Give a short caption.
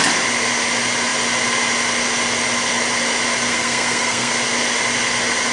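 P-Max Pullmax-style reciprocating power hammer working a sheet-metal panel between its dies.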